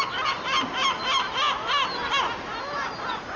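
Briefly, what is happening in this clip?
Gulls calling.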